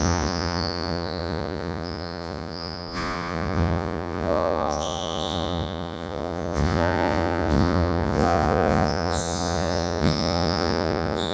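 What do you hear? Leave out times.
Indoor basketball game: the ball bouncing on the wooden court in repeated sharp knocks, sneakers squeaking in short high squeals, and indistinct voices from players, all echoing in the hall.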